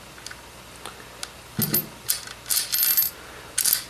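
Steel M8 washers clinking against each other and against a threaded steel rod as they are handled and slipped onto it: a few short, bright metallic clicks and jingles in the second half.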